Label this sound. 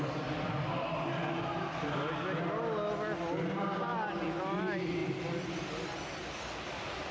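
announcer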